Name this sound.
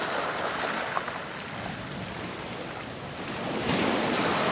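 sea waves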